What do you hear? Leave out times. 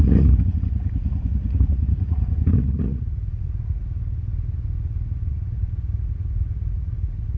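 KTM 950 Super Enduro's V-twin engine revving up and down as the bike climbs over rock, with a few sharp knocks and clatter from the tyres and chassis on the stones.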